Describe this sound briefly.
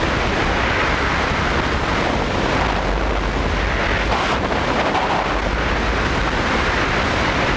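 Loud, steady rush of freefall wind buffeting the microphone of a skydiver's body-mounted camera.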